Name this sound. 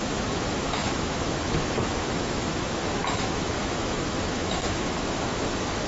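computer mouse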